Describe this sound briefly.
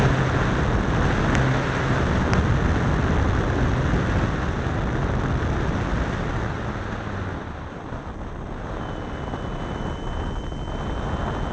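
Engine and propeller of a large RC model airplane running in flight, heard from a camera mounted on the plane, with wind rushing over the microphone.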